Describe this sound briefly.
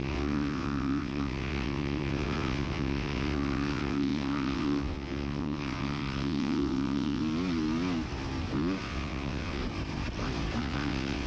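Motocross dirt bike engine heard from on board, revving up and down continually as the rider accelerates, backs off and shifts around the track.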